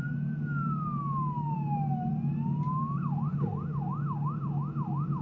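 Emergency vehicle siren sounding a slow rising and falling wail, then switching about three seconds in to a fast yelp of about three sweeps a second, over a steady low hum.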